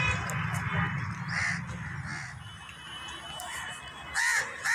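Crows cawing: a few fainter caws, then two loud caws in quick succession near the end.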